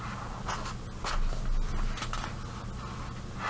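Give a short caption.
Paper rustling and sliding as a paperback coloring book's pages are handled and turned, in scattered short strokes.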